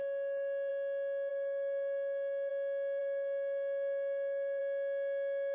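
Loud steady single-pitched tone from a signal generator played through a speaker, held at a wine glass's resonant frequency and turned up as loud as it goes to set the glass vibrating toward breaking. The pitch and volume hold without change, with faint higher overtones above the main note.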